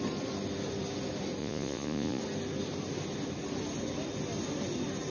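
River taxi's engine running at a steady cruise, a low even drone, with the rush of water and wind over it.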